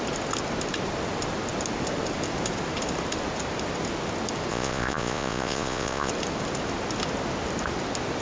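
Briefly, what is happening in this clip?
Underwater ambience picked up by a camera in its housing: a faint steady hiss with scattered sharp clicks and ticks at irregular times, the crackle heard under water along a rocky sea bottom.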